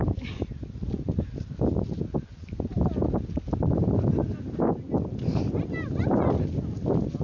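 A young child fussing and whining in short high-pitched cries, over a continuous low rumble of handling and wind noise on the phone's microphone.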